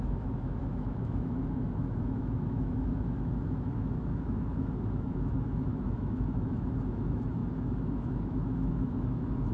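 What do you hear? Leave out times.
Car driving at steady speed, heard from inside the cabin: a steady low rumble of engine and tyres on the road, with a faint constant hum and a couple of brief knocks.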